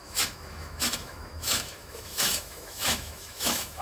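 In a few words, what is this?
garden tool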